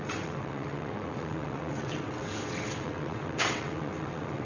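Kitchen handling sounds on a countertop: faint scrapes and light clicks, then one sharp knock about three and a half seconds in, over a steady low hum.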